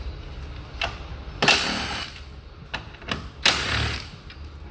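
Cordless impact wrench run in two short bursts of just under a second each, about two seconds and four seconds in, undoing fasteners. A few sharp clicks come between the bursts, over a low steady hum.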